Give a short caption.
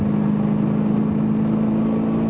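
2011 Chevrolet Camaro with an aftermarket loudmouth exhaust, heard from inside the cabin while cruising: a steady engine and exhaust drone over road noise.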